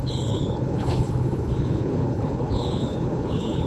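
A bird calling repeatedly: short, high calls that fall in pitch, coming about once a second and closer together toward the end, over a steady low background rumble.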